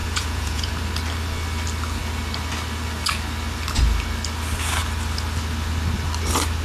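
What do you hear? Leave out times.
Close-up eating sounds: wet chewing of fruit salad and a metal spoon scraping and clicking against a ceramic bowl, over a steady low hum.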